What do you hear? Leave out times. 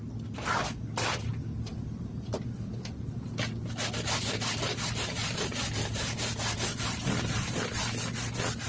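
Fast, rhythmic scrubbing against a rug's pile, in two long spells with a broken, patchier stretch between them.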